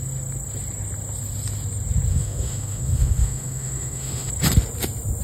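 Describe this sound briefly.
Footsteps through tall grass and rubbing of the handheld phone, under a steady high-pitched buzz of field insects.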